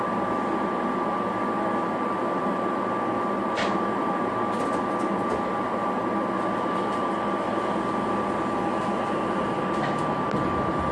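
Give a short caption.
Inside a SEPTA Silverliner V electric train: steady electrical hum with a constant high whine.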